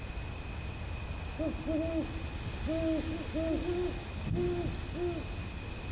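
An owl hooting: a run of about eight short, low hoots, some in close pairs, over a few seconds. A soft thump comes about two-thirds of the way through, and a faint steady high whine runs underneath.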